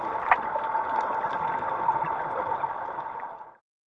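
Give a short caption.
Underwater ambience recorded by a camera in its housing.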